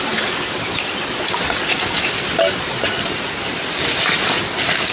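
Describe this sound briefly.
Small wood campfire crackling with irregular sharp pops, while dry sticks knock and scrape as they are pushed into the flames.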